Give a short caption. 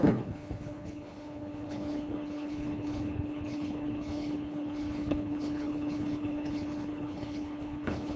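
Hydraulic collar-and-cuff cutting press with its hydraulic pump motor humming steadily at one pitch.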